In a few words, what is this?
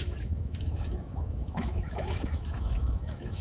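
broom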